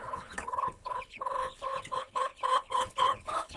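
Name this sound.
chicken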